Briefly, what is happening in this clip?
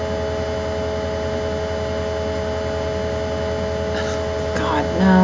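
Steady electrical mains hum, several constant tones over a low drone.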